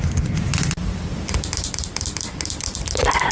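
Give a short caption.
Long fingernails tapping quickly on plastic makeup packaging: first a yellow mascara tube, later a glossy black lipstick-style crayon.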